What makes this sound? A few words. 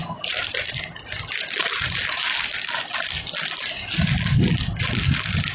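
plastic bag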